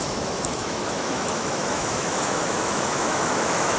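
Ocean surf breaking on a beach: a steady rushing noise.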